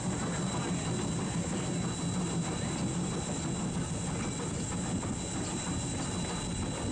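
Norfolk and Western #475, a 4-8-0 steam locomotive, running along the track, heard up close at the front beside the smokebox: a steady rumble and rail noise with a faint clickety-clack.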